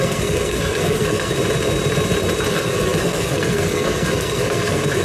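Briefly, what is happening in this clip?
KitchenAid tilt-head stand mixer running steadily, its motor humming as it creams butter and sugar for cookie dough. A couple of light knocks come over it.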